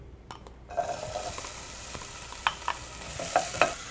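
Chopped onion and garlic dropped into hot olive oil in a stainless steel pot, sizzling starting suddenly about half a second in and then running steadily. A utensil stirring the pot gives a few short clicks on the metal partway through.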